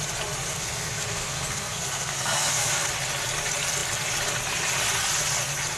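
Potato, meat and capsicum curry sizzling in a hot pan as it is stirred and fried down; the sizzle grows louder about two and a half seconds in. A steady low hum runs underneath.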